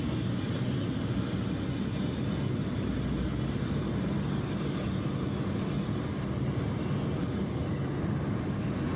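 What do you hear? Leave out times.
Intercity bus engine and exhaust running with a loud, steady drone, heard from inside a car following close behind, with road noise under it.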